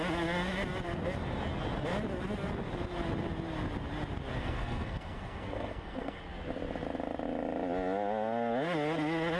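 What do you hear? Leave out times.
KTM 150 XC two-stroke dirt bike engine revving hard and falling back again and again as the throttle is worked through the corners and straights.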